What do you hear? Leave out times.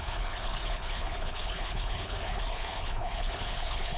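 Steady road and engine noise from a car rolling downhill at speed, with a heavy low wind rumble on the microphone and a faint tone that drifts slowly in pitch.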